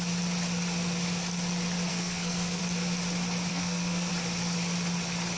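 Steady low mechanical hum with an even airy hiss, unchanging throughout.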